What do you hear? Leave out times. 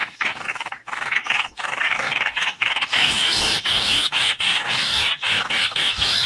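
Greater coucal calls played from a recorded lure file.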